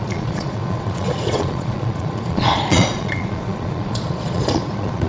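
Metal spoon clinking against a dish, with a single sharp ringing clink about three seconds in and a few softer taps and scrapes around it, along with quiet eating sounds.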